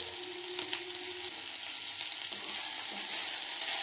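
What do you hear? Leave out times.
Potato strips sizzling in hot oil in a steel kadai while being stirred, with a few clicks of the stirring utensil against the pan.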